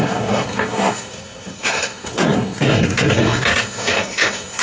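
A quick run of sharp knocks and rattles, about eight of them from about two seconds in, with a softer knock at the start, like something being handled and bumped.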